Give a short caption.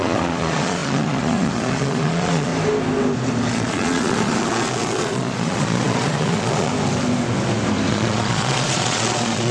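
A field of dirt-track race cars running laps, their engines rising and falling in pitch as they go around.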